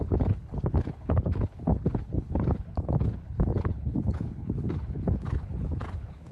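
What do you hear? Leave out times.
Ridden horse cantering on a heavy sand track.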